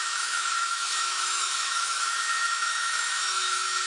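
Wall-mounted hair dryer running steadily: a high whine over a rush of air.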